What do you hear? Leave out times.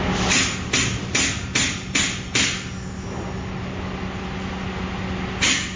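Hammer blows on a large Canadian circular saw blade lying on a saw bench.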